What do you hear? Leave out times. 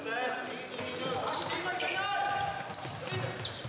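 Floorball play in a sports hall: frequent sharp clacks of sticks striking the plastic ball and the floor, under players and spectators calling out, echoing in the hall.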